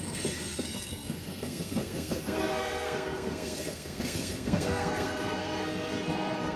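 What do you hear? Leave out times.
Norfolk Southern freight train's diesel locomotives passing close by, engines rumbling, while the multi-chime air horn sounds two long blasts, a short one and a final long one: the standard grade-crossing signal.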